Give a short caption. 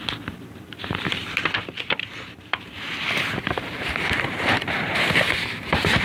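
Fingers picking and rubbing at the paper edge of a Netflix DVD mailer envelope, close to the microphone.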